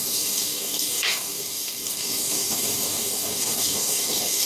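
Chopped onion and ginger-garlic paste sizzling as they go into medium-hot oil in a kadai: a steady frying hiss that starts as they hit the oil, with one light knock about a second in.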